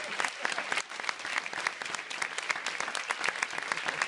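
Audience applauding: many hands clapping at once in a dense, even stream.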